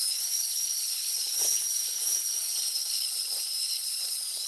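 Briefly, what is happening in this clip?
Electric right-angle grinder cleaning up an aluminum casting.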